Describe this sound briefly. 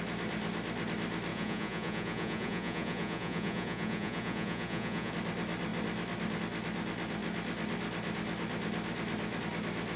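Small passenger ferry's engine running steadily under way, heard on board as a loud, even drone with a fast, regular pulsing.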